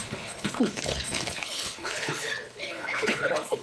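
Dogs tussling over a cloth Christmas stocking, with short dog vocalizations; the loudest, sharp one comes about a second in.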